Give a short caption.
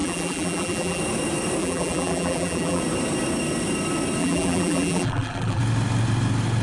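Steady engine and vehicle drones that change abruptly as the clips cut.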